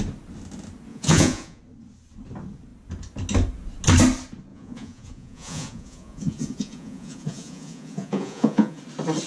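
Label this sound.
nail gun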